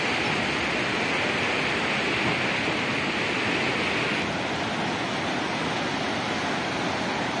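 The Kunhar River's whitewater rushing over rocks in a steady, even noise. Its higher hiss eases slightly a little over halfway through.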